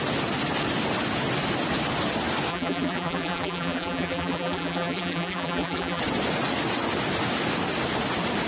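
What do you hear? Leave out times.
Waterfall and water cascading over rocks, rushing steadily with an even, unchanging noise.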